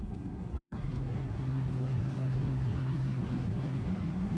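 A boat's engine running steadily under way, with a rush of wind and water over it. It gets louder after a short break about half a second in.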